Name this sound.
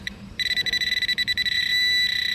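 pinpointer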